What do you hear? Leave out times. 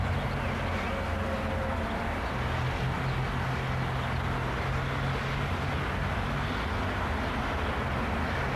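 Steady low rumble of a Boeing 737-800's CFM56 jet engines on final approach to land, with outdoor background noise.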